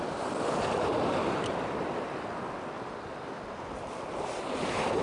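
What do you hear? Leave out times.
Sea waves breaking and washing in on the shore.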